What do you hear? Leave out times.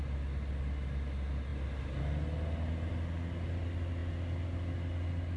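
SOCATA TB200's four-cylinder Lycoming piston engine and propeller running steadily, heard from inside the cockpit on approach to land.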